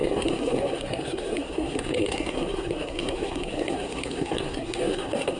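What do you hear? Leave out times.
Mountain bike rolling down a dry dirt singletrack: steady tyre noise on the trail and rattle of the bike, with scattered clicks and knocks from rocks and the drivetrain.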